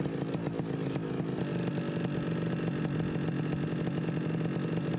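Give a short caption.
Paramotor engine running at a steady speed, starting abruptly.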